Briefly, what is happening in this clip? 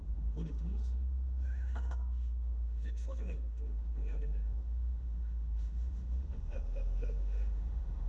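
Steady low rumble of a car's engine and road noise heard from inside the cabin while driving, with men talking over it.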